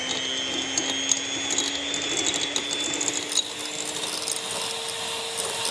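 Handheld milk frother whirring steadily as it whips egg white in a glass bowl, its pitch creeping slightly up, with its wire whisk ticking and rattling against the glass. The egg white is being beaten toward meringue.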